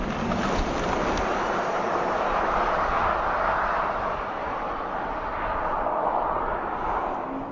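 BMW iX electric SUV passing at speed: tyre and road noise with no engine note, swelling as it passes and fading as it drives away.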